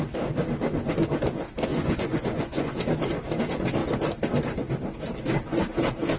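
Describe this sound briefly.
Wet, soapy clothes rubbed by hand against the ribbed washboard of a concrete laundry sink in quick, rhythmic scrubbing strokes.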